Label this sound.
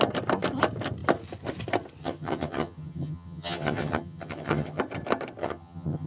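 contactor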